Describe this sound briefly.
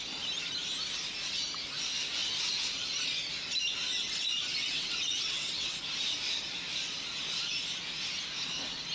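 Dense, continuous chorus of high-pitched bird chatter and squeals.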